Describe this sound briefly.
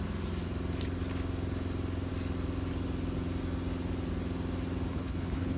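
Steady low hum of an engine running, with a few even tones in it.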